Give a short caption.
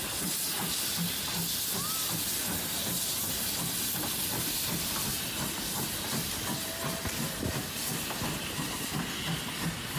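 GWR 2800 class 2-8-0 steam locomotive No. 2857 passing with a goods train: steam hiss from the engine and a steady rhythmic clatter of four-wheel goods wagons over the rail joints.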